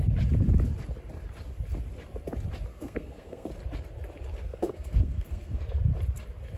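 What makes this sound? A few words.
footsteps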